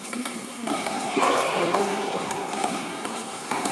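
Table tennis rally: a celluloid ping-pong ball clicking off the paddles and the table in quick, irregular strokes, over the steady noise of a sports hall.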